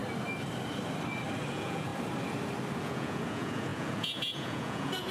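Steady road traffic noise, with vehicle horns honking twice, briefly, near the end.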